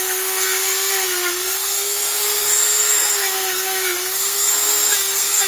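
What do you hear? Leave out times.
Handheld rotary tool running at high speed, its bit working the bolt holes of an aluminium motorcycle engine side cover.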